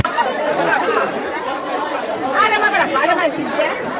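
Overlapping chatter of several people talking at once. A louder sound with a deep bass cuts off abruptly about a quarter second in, where the picture cuts.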